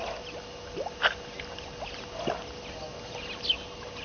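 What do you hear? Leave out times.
Outdoor waterhole ambience: scattered short clicks and chirps over a steady faint hum.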